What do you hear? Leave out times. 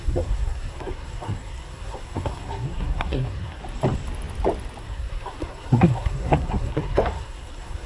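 Water slapping and knocking irregularly against a fishing boat's hull over a low rumble.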